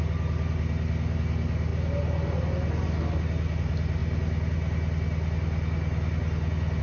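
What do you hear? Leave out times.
Bucket truck's engine idling steadily, a constant low hum.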